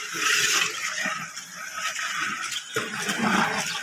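Large metal pots of spiced pulao broth boiling over a wood fire, a steady bubbling hiss.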